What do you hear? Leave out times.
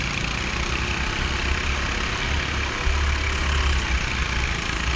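Go-kart engine running continuously at speed, heard from on board the kart, its pitch rising and falling through the corners.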